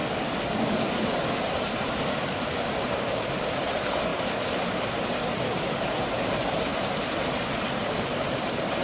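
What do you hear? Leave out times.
Foamy waterfall: water pouring and splashing down in a steady, unbroken rush.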